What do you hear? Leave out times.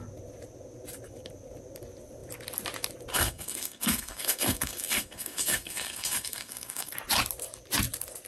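Glossy slime being worked by hand, giving runs of sticky clicks and crackles in spells with short, quieter pauses between.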